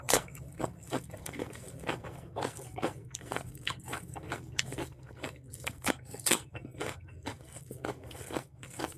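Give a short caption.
Close-miked chewing and biting of pork ribs and rice, with many sharp wet mouth clicks and smacks over a steady low hum.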